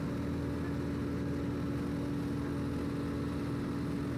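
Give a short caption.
An engine running steadily at one constant speed close by, with a strong, unchanging hum.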